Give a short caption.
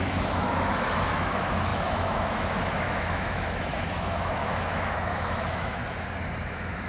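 Steady road-traffic noise: an even hiss over a low rumble that holds level throughout, with no single vehicle standing out.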